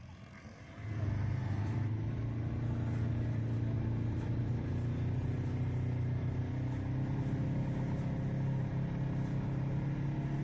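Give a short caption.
A Polaris RZR side-by-side's engine runs steadily, heard from inside the cab.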